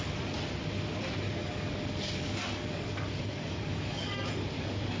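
Busy eatery ambience: a steady low rumble of room and crowd noise, with a few sharp clinks of metal utensils and steel trays.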